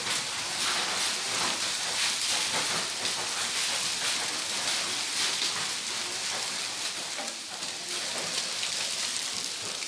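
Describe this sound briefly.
Heavy rain mixed with hail pelting the ground: a loud, steady hiss thick with countless small ticks of stones striking.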